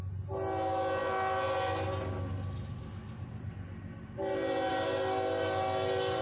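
Norfolk Southern diesel freight locomotive approaching and blowing its multi-chime air horn: one blast about half a second in that tapers off, then a second blast from about halfway through, held to the end. A steady low diesel rumble runs underneath.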